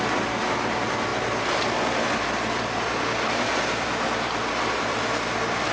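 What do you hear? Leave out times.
Tour boat under way: its engine runs steadily beneath a constant rush of water and wind past the hull.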